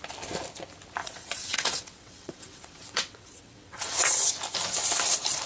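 Soft paper rustling as the brown-paper pages of a handmade journal are handled and turned, with a few faint taps early on; the rustling picks up about two-thirds of the way through.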